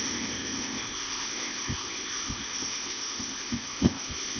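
Soldering iron tip melting a cable-tie offcut into clear plastic: a quiet faint crackle and a few soft taps over a steady low hum.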